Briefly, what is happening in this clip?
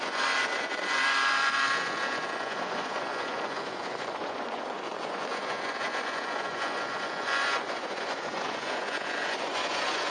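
Honda NS-1's 50cc two-stroke single-cylinder engine running under way with a buzzy note.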